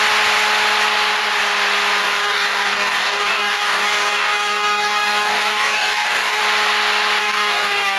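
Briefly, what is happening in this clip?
Electric motor and propeller of a radio-controlled FPV aircraft, heard through its onboard action camera's microphone: a steady buzzing drone over rushing wind noise.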